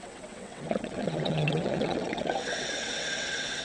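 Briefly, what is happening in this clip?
Scuba diver breathing through a regulator underwater.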